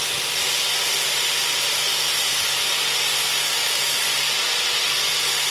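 Angle grinder with an 80-grit flap disc running steadily while grinding the cutting edge of a steel lawnmower blade, sharpening it.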